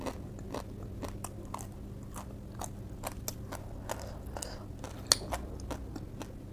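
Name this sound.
chewing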